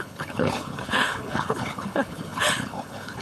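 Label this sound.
puppy and cubs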